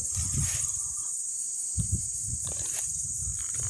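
Steady high-pitched chorus of insects, with low dull thuds of footsteps on grass near the start and again from about two seconds in.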